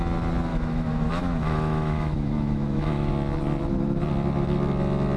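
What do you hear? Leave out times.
Yamaha Jupiter Z underbone motorcycle's single-cylinder four-stroke engine heard from the rider's seat while riding at steady cruising revs.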